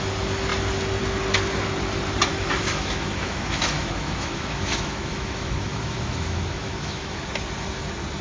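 Steady low machinery hum with a constant mid-pitched tone, broken by a handful of sharp clicks and knocks a second or so apart as metal panels and parts of the kitchen's air-cleaning equipment are handled.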